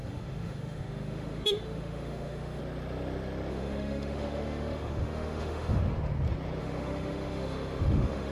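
Small motor scooter engine running steadily at cruising speed, with road and wind noise. A short sharp click a little under two seconds in, and two low thumps around six and eight seconds.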